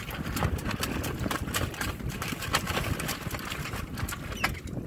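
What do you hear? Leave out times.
Water splashing and trickling along the hulls of a Windrider 17 trimaran under sail, many small splashes over a steady rumble of wind on the microphone.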